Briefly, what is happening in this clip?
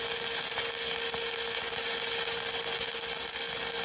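Stick-welding arc from a Mastercraft arc welder running a bead on steel plate, set to DC electrode positive at about 70 amps.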